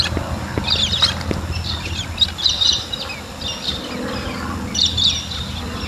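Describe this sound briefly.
Birds chirping in quick, repeated short calls over a steady low rumble, with a few sharp clicks.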